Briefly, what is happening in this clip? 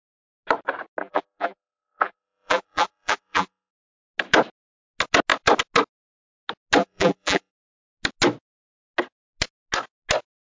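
Small magnetic balls clicking as slabs of them are snapped into place: sharp, irregular clicks, sometimes several in quick succession, with silence between.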